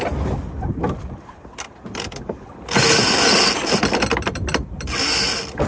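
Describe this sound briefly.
A rope being hauled hand over hand on a sailboat, the line rasping through its blocks in several long pulls.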